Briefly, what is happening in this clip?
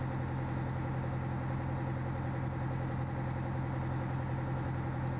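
Fire engine idling, a steady low hum that does not change.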